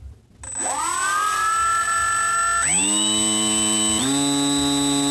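Electric motor and pusher propeller of a HobbyKing Bixler 2 RC plane starting up about half a second in. Its whine glides up in pitch, then steps up to a higher steady speed three times as the throttle is raised by command. A thin steady high tone runs alongside.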